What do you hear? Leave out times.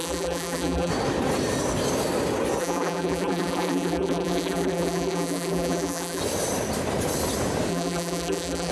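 Freight train tank cars rolling past, a steady rumble of steel wheels on rail.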